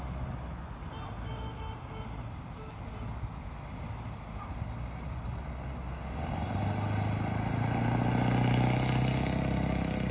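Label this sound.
truck engine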